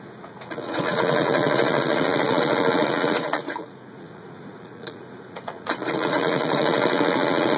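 1941 Singer 221 Featherweight sewing machine, its motor freshly rebuilt, stitching at speed through six layers of denim with a fast, even rhythm. It runs for a couple of seconds, stops with a few clicks, and starts running again about six seconds in.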